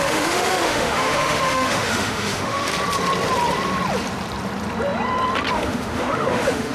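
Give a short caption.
Radio-controlled model speedboat's motor whining.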